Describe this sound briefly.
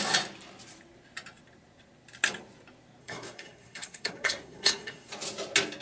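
Stainless steel parts of a commercial coffee maker clanking and rattling as they are handled, in a long run of separate knocks and clatters.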